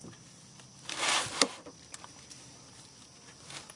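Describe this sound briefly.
Ratcheting torque wrench on a wheel lug nut.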